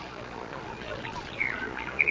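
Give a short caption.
Birds chirping and calling, many short rising and falling notes.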